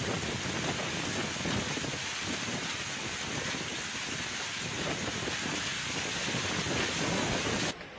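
Hailstorm: heavy hail and rain pelting down in strong wind, a loud dense hiss with gusts buffeting the microphone. Near the end it drops suddenly to a quieter hiss.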